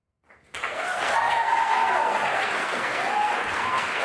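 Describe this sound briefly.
Audience applauding, with voices cheering and whooping over the clapping.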